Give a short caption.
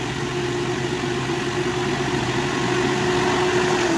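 JCB backhoe loader's diesel engine working under load as the front bucket pushes earth.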